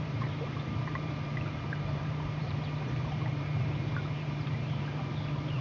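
Small boat's motor running steadily: a constant low hum with a faint high whine, with water trickling and gurgling along the hull.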